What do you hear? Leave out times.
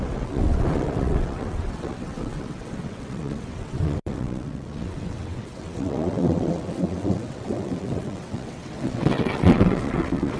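Steady rain with rolling thunder.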